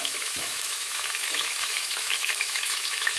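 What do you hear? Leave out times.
Sliced onions and green chillies frying in hot oil in a metal pot.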